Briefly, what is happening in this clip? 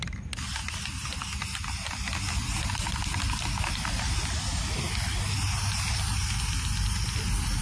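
Aerosol spray paint can spraying: two long hissing sprays.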